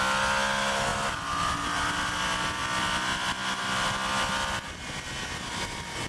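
Yamaha Super Ténéré 1200's parallel-twin engine pulling hard under full throttle at high speed, with heavy wind rush. The engine eases off about four and a half seconds in.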